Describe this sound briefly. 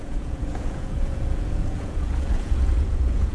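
Heavy wind noise buffeting the microphone on a small boat at sea.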